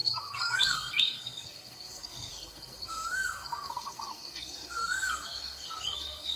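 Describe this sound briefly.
Forest birdsong.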